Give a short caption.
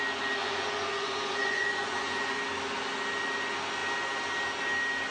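Hoover Junior U1012 upright vacuum cleaner running steadily on its hose tools, its brush belt lifted off the spindle: a motor hum under a constant high whine, the lower notes wavering slightly as the tool is worked.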